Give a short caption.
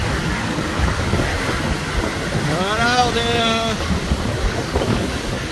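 Wind buffeting the microphone and water rushing past on board a racing trimaran under sail, a steady loud rush.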